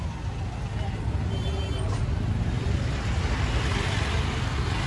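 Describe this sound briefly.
Street traffic.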